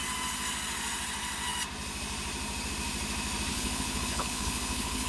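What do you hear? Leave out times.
A vertical band saw running steadily and ripping sengon wood planks lengthwise, the blade's hiss shifting a few times as boards are fed through, over the constant drone of the machine's drive.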